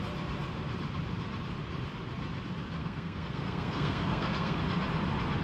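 Departing train of vintage passenger coaches rolling away, its wheels running steadily over the rails.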